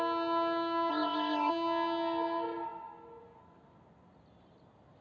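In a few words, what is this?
train horn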